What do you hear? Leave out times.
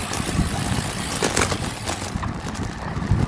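Steady rush of wind over the microphone and road noise from a moving road bike.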